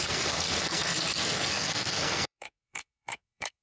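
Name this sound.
clock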